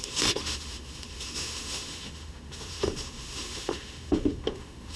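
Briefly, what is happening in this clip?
Clear plastic packaging crinkling and rustling as lathe parts are unwrapped, with a few sharp knocks of parts being handled and set down.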